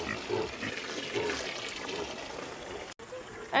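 Water from a garden hose splashing into a plastic kiddie pool as it fills, with a pig grunting. The splashing cuts off about three seconds in.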